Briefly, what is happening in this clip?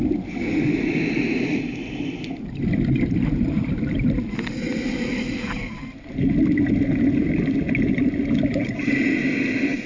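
Scuba diver breathing through a regulator underwater.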